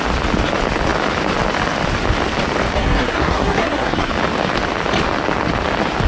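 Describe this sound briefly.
Steady rain falling on an umbrella overhead, a dense even hiss of drops.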